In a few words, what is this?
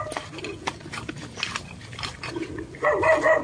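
dog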